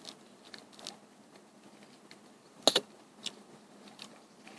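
Drinking from a plastic drink bottle: faint scattered clicks of swallowing and the bottle being handled, the sharpest about two and a half seconds in.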